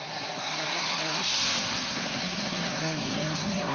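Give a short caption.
Rally cars, among them a Subaru Impreza and a Mitsubishi Lancer Evolution with turbocharged four-cylinder engines, taken one after another through a gravel corner at race pace: each engine revs hard, its pitch climbing and dropping through quick gear changes and off-throttle lifts.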